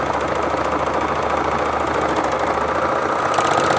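Overlocker (serger) running steadily as it stitches the folded edge of a jersey hem, its needles and loopers making a fast, even chatter. About three and a half seconds in it gets a little louder and brighter.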